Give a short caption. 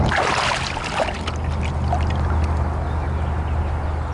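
Water splashing and sloshing in a landing net holding a freshly netted musky, in two spells.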